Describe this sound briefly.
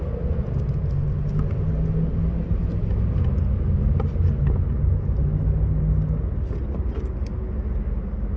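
Kitchen knife clicking and scraping against a cutting board and bone while cutting apart cooked bear feet.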